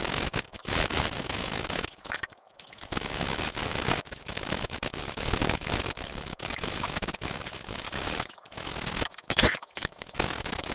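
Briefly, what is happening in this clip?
Hand sanding with coarse 80-grit sandpaper over body filler (putty) on the steel tubes of a motorcycle luggage carrier: a continuous run of rough, rasping back-and-forth strokes, broken by a few brief pauses.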